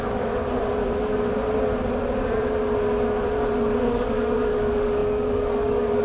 honey bee hive recorded in a just-collapsed oak tree
Bridgeton, NJ, USA, 19 July